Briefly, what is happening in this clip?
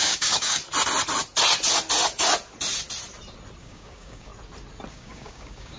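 Aerosol spray can hissing onto the rusted joints of an old ceiling fan.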